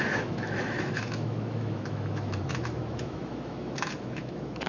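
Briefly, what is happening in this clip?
Tin-plate toy tram being handled.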